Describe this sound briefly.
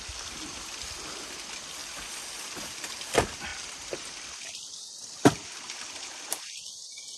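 Steady hiss of running water.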